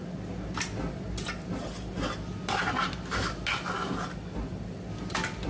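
Plastic spoon scraping soft butter out of a small tub and tapping it off into a bread maker's pan: a handful of short, separate scrapes and clicks, spaced irregularly.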